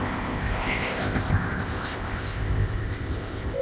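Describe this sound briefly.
Outdoor traffic noise: a motor vehicle running close by.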